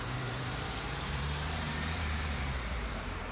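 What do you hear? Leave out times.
Street traffic with a steady low hum.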